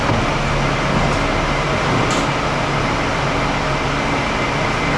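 Steady mechanical hum from a running machine, with a couple of light clicks in the first half.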